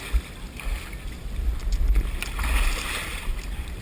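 Low, uneven rumble of wind and handling noise on a body-worn camera's microphone as the wearer scrambles up a steep dirt slope, with a stretch of scuffing and rustling about two and a half seconds in.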